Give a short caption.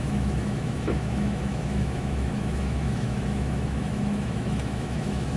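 Beaten egg sizzling in an oiled square tamagoyaki pan over a gas flame, with chopsticks and a metal ladle clicking and scraping against the pan and the bowl now and then.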